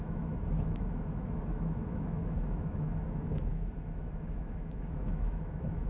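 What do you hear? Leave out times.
Car driving along a road: a steady drone of engine and road noise, with a handful of faint ticks and knocks scattered through it.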